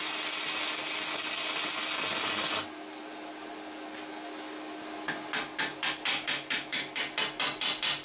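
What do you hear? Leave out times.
Welding arc from a VEVOR MIG-200D3 multi-process welder joining two steel plates: two short tack welds.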